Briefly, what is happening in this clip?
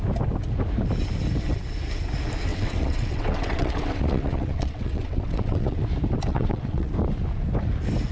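Wind buffeting a small camera's microphone on a mountain bike ridden over rough, sandy forest trail, with steady rattles and knocks from the bike. A higher hiss comes and goes a few times.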